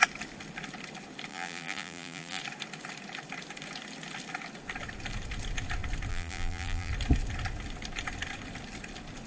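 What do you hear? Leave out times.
Underwater crackle of many irregular sharp clicks from snapping shrimp on the bottom, heard through a GoPro's waterproof housing.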